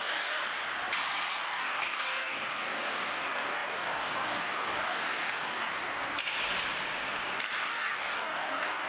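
Ice hockey game in play inside an arena: a steady din of rink noise, broken several times by sharp clacks of sticks and puck.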